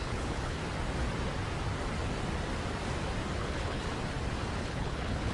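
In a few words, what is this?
waterfall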